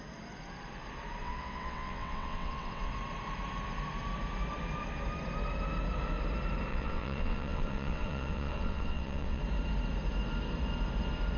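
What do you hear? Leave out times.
An Airbus A340-600's four Rolls-Royce Trent 500 jet engines spooling up to takeoff thrust.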